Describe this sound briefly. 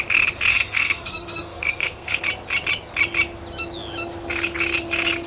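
A chorus of frogs croaking.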